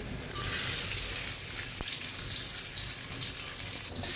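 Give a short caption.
Sliced garlic and shallots sizzling in hot oil in a metal wok, stirred with a metal spatula.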